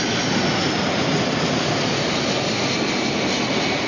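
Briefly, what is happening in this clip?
Boeing 747-400's four jet engines at approach power as the airliner passes low and close on final approach.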